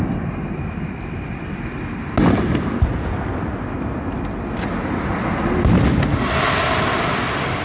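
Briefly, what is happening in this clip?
Aerial fireworks bursting.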